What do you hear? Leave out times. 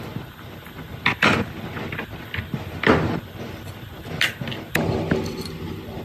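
Hand tools and the metal motor housing of an old metal cutting machine being handled on a workbench.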